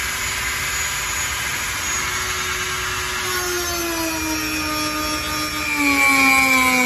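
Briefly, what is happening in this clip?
Dremel rotary tool with a small sanding drum running, sanding the rubber of a bicycle-style inner tube repair clean for patching.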